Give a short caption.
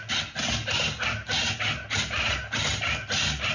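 MoYu cubing robot's motors rapidly turning the layers of a Rubik's cube during a solve.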